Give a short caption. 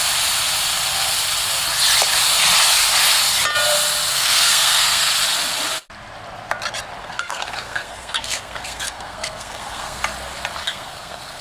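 Food sizzling and frying in a hot pan.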